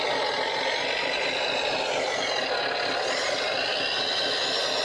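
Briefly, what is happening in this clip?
Simulated diesel engine sound from an RC model's sound module running steadily with an even low chugging, over the whine of the CAT 963D track loader model's electric drive motors and gears, which rises and falls again and again as the loader drives and turns.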